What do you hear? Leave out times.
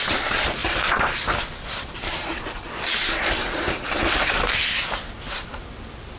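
Pages of a paperback book being turned one after another by hand, each page giving a short papery swish and flap at an irregular pace.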